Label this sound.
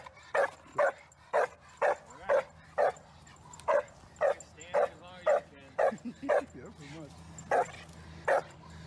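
dog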